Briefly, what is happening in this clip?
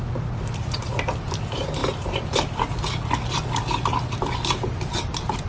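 Small silicone spatula stirring and mashing a thick, wet cheese-ball paste in a mini food processor bowl, with many small clicks and scrapes against the bowl's side.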